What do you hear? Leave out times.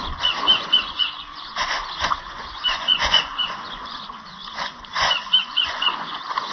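A bird calling.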